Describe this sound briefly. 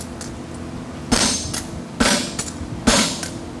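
Hand hammer striking a hot steel horseshoe on an anvil while shaping it: a run of quick, lighter taps.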